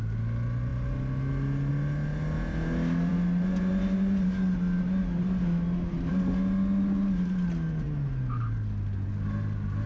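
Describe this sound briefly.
Porsche 944's inline-four engine under hard driving on an autocross course.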